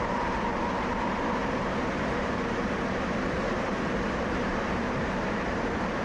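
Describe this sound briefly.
Rubber-tyred Sapporo subway train running at speed through a tunnel: a steady, loud rumble of the tyres on the guideway and of the car.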